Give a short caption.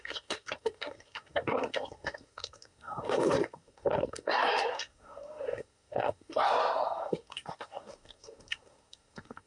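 A person chewing and crunching a mouthful of aged kimchi with rice-cake dumpling soup. Many short, irregular crunches.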